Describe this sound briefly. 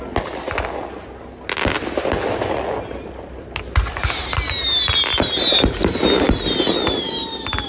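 Consumer fireworks going off: a rapid, irregular series of sharp bangs from bursting shells.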